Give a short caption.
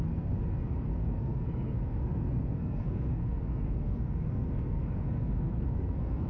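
Steady low rumble of a jet airliner's engines and rushing air, heard inside the passenger cabin during flight, with a faint steady hum on top.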